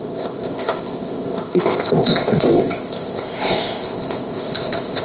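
Light taps, clicks and rustles of food and containers being handled at a table, with a brief low voice sound, like a hum, about one and a half seconds in.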